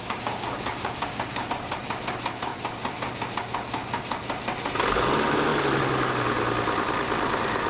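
Mercedes OM642 3.0 V6 CDI diesel being cranked on the starter for about five seconds, with even rhythmic pulses, then catching and running: the revs flare briefly and settle to idle. This is the first start after an oil cooler seal job, with the oil system primed beforehand.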